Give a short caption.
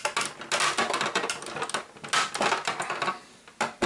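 Plastic clips and casing inside an inkjet printer clicking and rattling as they are pried and worked loose with a tool, freeing the power supply unit.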